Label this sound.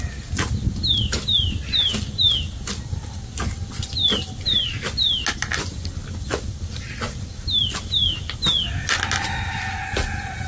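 rooster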